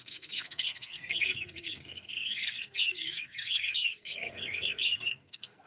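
A flock of budgerigars chattering, a dense run of high chirps and calls that thins out about five and a half seconds in.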